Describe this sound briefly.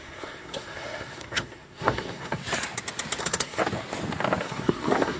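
Someone climbing out of a vehicle: scattered clicks and knocks of the door and handling.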